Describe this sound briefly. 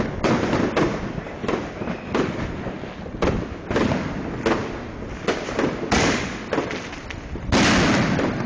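New Year's fireworks and firecrackers going off all around: many sharp bangs in quick, irregular succession.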